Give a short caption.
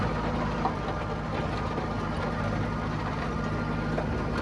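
County 764 tractor's diesel engine running steadily under load, driving a PTO rotary cultivator that is working the soil.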